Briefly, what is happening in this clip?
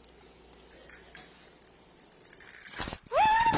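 Loud clattering and rattling.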